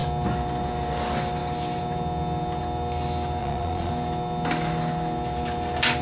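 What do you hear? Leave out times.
Scattered small clicks and knocks of metal parts being handled inside a Teac A3340 reel-to-reel tape deck while its pinch roller assembly is worked on, over a steady electrical hum.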